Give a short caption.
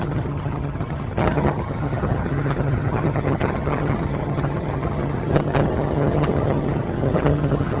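Wind buffeting the microphone over a dune buggy running across sand.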